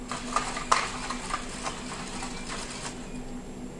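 NAO humanoid robot stepping as it turns in place, its feet and joints giving irregular light clicks and taps on a hard floor, over a steady low hum.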